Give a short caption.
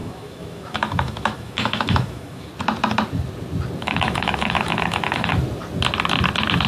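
Royal Kludge RK68 mechanical keyboard with Krytox 205g0-lubed KTT Red Wine linear switches being typed on: fast runs of keystrokes in about six bursts, the last three longer and louder, with short pauses between.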